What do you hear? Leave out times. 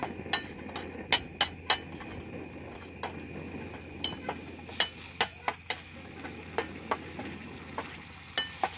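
Metal fork stirring and scraping in a small stainless steel frying pan, with many sharp irregular clinks against the pan, over a steady sizzle of chili paste frying on a portable butane gas stove.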